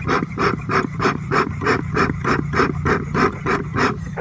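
Bee smoker bellows being pumped quickly, about four puffs of air a second, stopping near the end. The puffs force air into the smouldering paper and straw to keep the flame going while the smoker is lit.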